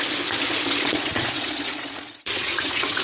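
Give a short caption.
Steamed, marinated chicken deep-frying in hot oil, a loud steady sizzle.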